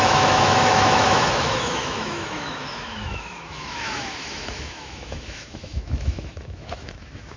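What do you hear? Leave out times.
Ecovacs Deebot OZMO T8+ auto-empty station's suction motor starting abruptly and running loud and steady with a high whine, emptying the docked robot's dustbin into the station.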